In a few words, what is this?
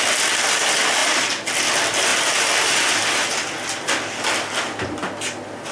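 plastic bag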